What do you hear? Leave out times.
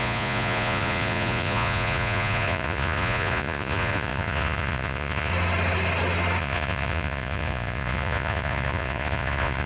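A train running, heard from inside the coach at an open window.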